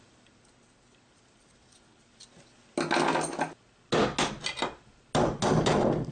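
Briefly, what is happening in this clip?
Metal tools and long steel through-bolts clattering, knocking and scraping on a wooden workbench as a small electric motor is unbolted and pried apart. The sharp knocks come in irregular clusters.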